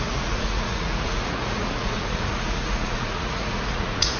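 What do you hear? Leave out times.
Aerosol spray can sprayed in short hissing bursts.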